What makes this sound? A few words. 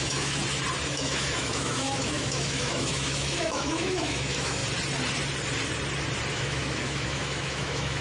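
frying food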